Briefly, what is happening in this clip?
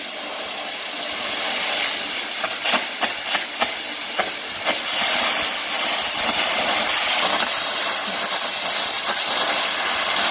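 Air arc (carbon arc) gouging on the steel edge of an excavator bucket: a loud, steady hiss and crackle of the compressed-air jet blowing molten steel out of the arc as the bolts and welds are cut away.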